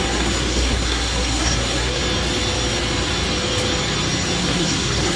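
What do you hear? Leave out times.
Steady hum and rushing background noise of a workshop floor, with a low drone and a faint steady tone running through it.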